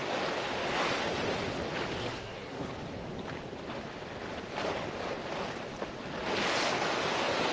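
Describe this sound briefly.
Wind buffeting the microphone and sea water rushing past a sailboat under way, in uneven surges.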